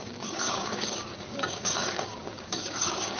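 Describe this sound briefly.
Metal spatula stirring and scraping a thick lentil and drumstick-leaf dal in a pan over a low frying sizzle, in repeated strokes.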